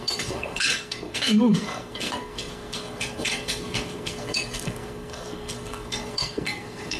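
Metal spoons and forks clinking and scraping against ceramic bowls and plates as several people eat, with many short, irregular clinks, some ringing briefly.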